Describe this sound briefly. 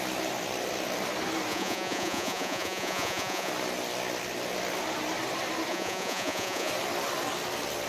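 A car and motorcycles running their engines as they circle the vertical wooden wall of a well-of-death pit, a loud steady drone of several engines together.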